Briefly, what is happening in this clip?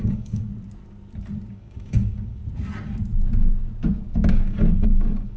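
Handling noise from power-supply cables and connectors being routed inside a steel PC case: rustling and small clicks and taps.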